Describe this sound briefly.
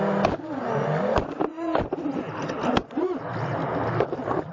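FPV quadcopter's electric motors buzzing, their pitch dipping and rising as the drone tumbles through trees, with sharp knocks of the props and frame striking branches and the ground.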